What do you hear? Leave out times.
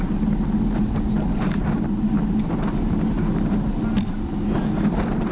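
Steady wind and road rush from riding on a bicycle, with a constant low hum and scattered clicks and rattles.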